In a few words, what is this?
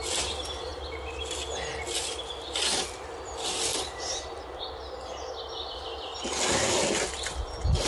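scraping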